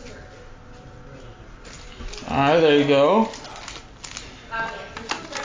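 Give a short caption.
Foil trading-card pack wrappers and cards crinkling and crackling as they are handled.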